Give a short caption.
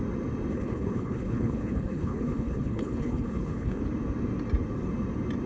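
Steady low rumble of forge-shop background noise, with a few faint metallic clinks as tongs and a red-hot railway spike are handled on the anvil.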